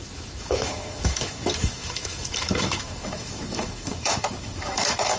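Irregular light clicks and knocks of hard objects being handled, the sharpest about four seconds in.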